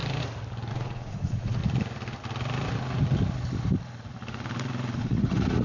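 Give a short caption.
Yamaha XT225 Serow's single-cylinder four-stroke engine running at low, fairly steady revs as the trail bike picks its way slowly over rough forest ground.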